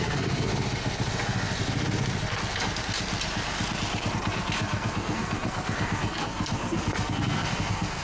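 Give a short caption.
Small motorcycle engine running as the bike rides up and slows to idle, with a steady low putter and a few sharp clicks.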